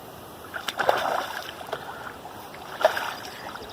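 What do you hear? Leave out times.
A hooked carp splashing at the water's surface close to the bank as it is played in, in several short bursts.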